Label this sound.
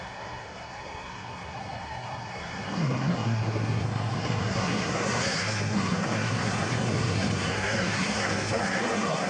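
turboprop aircraft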